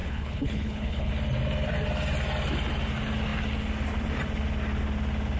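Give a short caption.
On-board sound of a small sailing yacht under way.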